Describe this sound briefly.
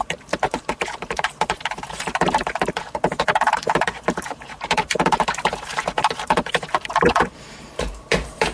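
A spoon stirring and scraping in a bowl of thick yogurt dip, with clicks and clinks against the bowl.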